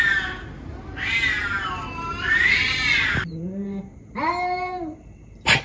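Domestic cats caterwauling: long, wavering, high yowls that rise and fall, then two shorter, lower calls. A single sharp click comes near the end.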